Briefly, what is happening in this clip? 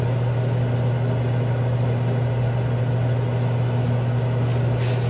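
Steady low mechanical hum of a kitchen appliance motor.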